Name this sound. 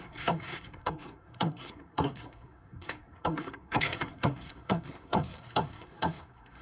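ratchet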